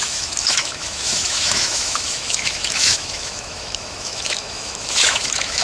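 A hand sloshing and splashing in a shallow puddle of muddy water in a hole, groping for a buried iron marker, with a few irregular splashes.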